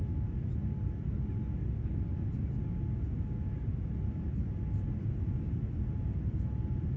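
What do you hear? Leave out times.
Jet airliner cabin noise during the climb after takeoff: a steady low rumble of engines and rushing air, with a faint steady whine above it.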